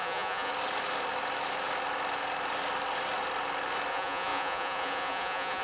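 Steady, fast mechanical clatter over an even hiss and a constant low hum.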